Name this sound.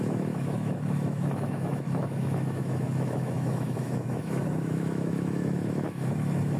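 motorcycle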